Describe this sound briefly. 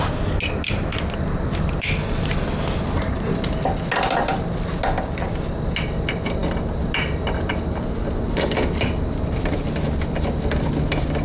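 Metal parts clinking and tapping as an ATV brake caliper and its steel mounting bolts and washers are handled and fitted onto the wheel hub.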